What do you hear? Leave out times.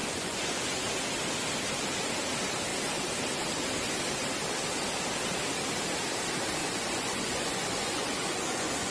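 Small waterfall rushing: a loud, steady hiss of falling water.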